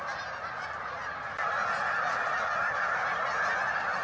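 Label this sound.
goose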